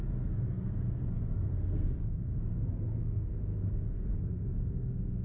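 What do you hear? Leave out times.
Supercharged 3800 V6 in a Pontiac Fiero under way.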